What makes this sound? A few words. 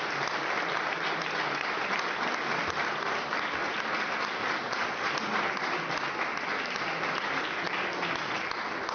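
audience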